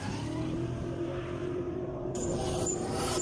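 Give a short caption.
A drift car's engine revving hard at high rpm, its pitch rising and falling as the throttle is worked, with the hiss and squeal of tyres sliding sideways and spinning.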